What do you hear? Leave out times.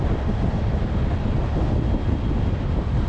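Small aluminium tinny running under outboard power across the water: a loud, steady rumble of motor, hull and water, with wind on the microphone.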